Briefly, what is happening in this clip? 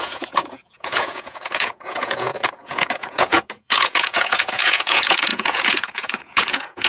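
Toy packaging being opened by hand.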